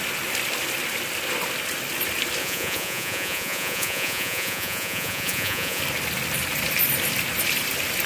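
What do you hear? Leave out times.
Steady rain falling into standing floodwater and onto wet brick paving, an even hiss of drops.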